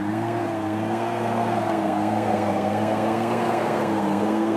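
Off-road Jeep Cherokee XJ's engine held at high revs under load as it climbs a muddy slope, its pitch wavering slightly.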